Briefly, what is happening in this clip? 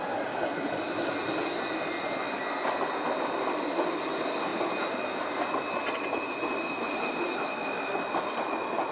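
Alstom Citadis low-floor tram rolling slowly through curved track and points, its steel wheels squealing in steady high tones on the curve, with a few sharp clicks as the wheels cross the rail joints of the crossings.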